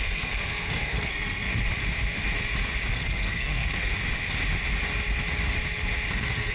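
Wind buffeting the microphone on an open motorboat under way, over the boat's steady running noise and water rushing past the hull.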